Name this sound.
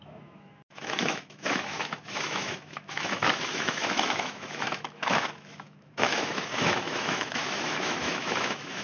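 plastic bag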